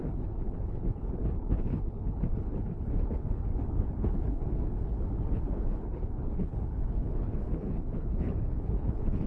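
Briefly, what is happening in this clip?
Steady wind rushing over the microphone of a moving motorcycle at road speed, with the bike's road and engine noise blended underneath.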